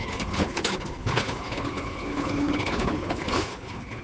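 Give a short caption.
Natural-gas automated side-loader garbage truck running as it pulls up and works its hydraulic arm to grab and lift a wheeled trash cart, with a whine that wavers in pitch.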